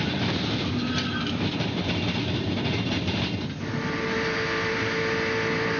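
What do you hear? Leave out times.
Onboard audio from a NASCAR Busch Series stock car at racing speed: its V8 engine running hard under wind and road noise.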